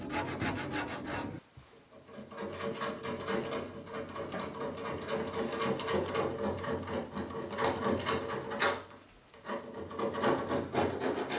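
Hand scraper rasping old seal material and residue off the edge of a fiberglass pop top in quick repeated strokes, stopping briefly twice.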